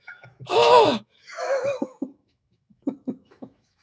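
A person's wordless vocal exclamation, loud and with a bending pitch, about a second in, followed by a softer breathy vocal sound and then a few brief faint sounds after about three seconds.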